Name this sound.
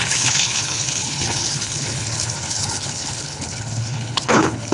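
sizzling oil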